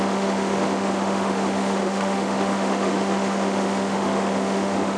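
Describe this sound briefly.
Motorboat under way, its engine running with a steady hum, over a constant rush of water and wind noise on the microphone.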